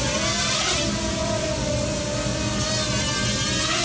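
Small toy quadcopter's electric motors and propellers whirring in flight: a steady whine that wavers slightly in pitch.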